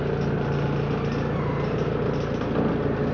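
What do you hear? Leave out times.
Manitou telehandler's diesel engine running steadily as its boom moves a man basket.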